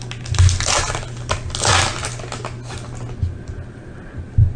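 Foil trading-card pack wrapper from a Panini Prizm basketball blaster being torn open and crinkled by hand. The loudest crinkles come about half a second and two seconds in, followed by quieter rustling as the cards are slid out.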